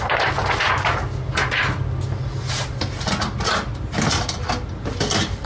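Scattered rustles, light knocks and clicks from handling the film and screen on a worktable, over a low steady hum.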